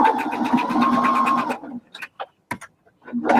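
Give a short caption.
Electric sewing machine stitching a seam in two runs.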